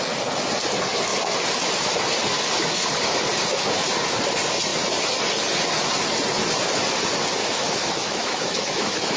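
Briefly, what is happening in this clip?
A dense shoal of carp thrashing at the surface of a pond in a feeding frenzy: a steady rush of churning, splashing water.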